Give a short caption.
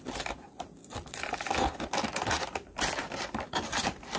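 Stiff plastic toy packaging being opened by hand: a clear blister pack and small plastic accessory bags crackling and clicking in quick, irregular bursts.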